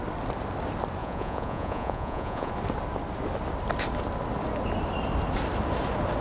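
Wind buffeting the microphone over steady outdoor urban background noise, with a few faint ticks.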